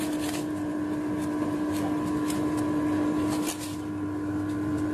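LG split air conditioner's outdoor unit running, its compressor and fan giving a steady hum with a strong low drone, while being pumped down with the liquid-line valve closed. A few light clicks come over it.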